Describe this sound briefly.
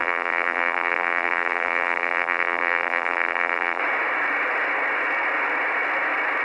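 Icom IC-R8500 communications receiver in upper-sideband mode putting out steady shortwave static hiss, with no voice on the channel between transmissions.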